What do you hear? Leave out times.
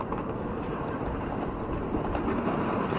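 Ride-on miniature railway train rolling along its track, heard from a riding car: a steady rumble of wheels on rail.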